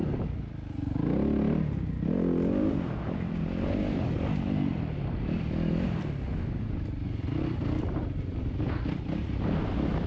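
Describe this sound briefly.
Enduro motorcycle engine running hard over a rough dirt trail. Its pitch repeatedly climbs and drops as the rider works the throttle and gears.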